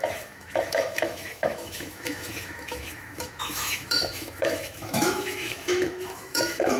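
Raw chicken pieces being mixed with spice powders by hand inside an aluminium pressure cooker: irregular knocks and clinks of the hand and chicken against the metal pot.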